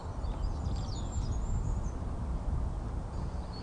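Outdoor countryside ambience: small birds chirping in short high calls and trills over a steady low rumble.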